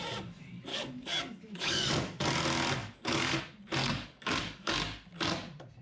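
Cordless drill driving screws into the stair framing: a steady motor whine for about a second, then a run of short trigger-pulled bursts, roughly two a second, as the screws are driven home.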